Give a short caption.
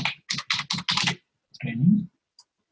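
Computer keyboard typing: a quick run of about nine keystrokes as a password is entered.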